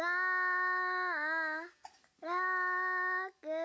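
A child's voice singing long held notes: three in a row, the first two long and steady in pitch with a wavering dip at the end, the last one short.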